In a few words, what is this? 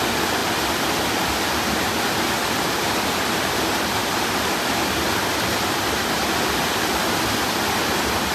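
waterfall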